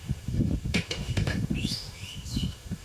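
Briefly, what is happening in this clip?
Chicken being stir-fried in a pan: a spoon scraping and clinking against the pan over a sizzle, with short bird chirps now and then.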